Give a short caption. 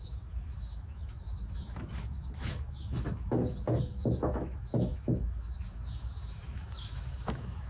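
Birds chirping.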